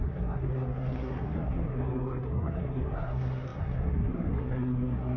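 Mi-17 transport helicopter flying overhead with a helicopter slung beneath it: a steady drone of rotor and engines, with people's voices talking over it now and then.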